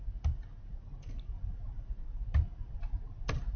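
About five sharp, irregularly spaced clicks of a computer mouse and keyboard as hash symbols are deleted line by line in a text file; the loudest comes near the end.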